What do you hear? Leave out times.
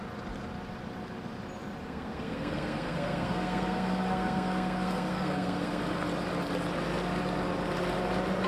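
JCB telehandler's diesel engine running as the machine drives off.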